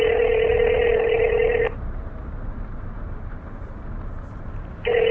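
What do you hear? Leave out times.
Telephone ringback tone of an outgoing call.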